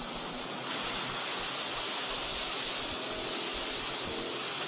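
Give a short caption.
Army truck driving through mud and standing water: the engine runs under a steady hiss of tyres churning and splashing.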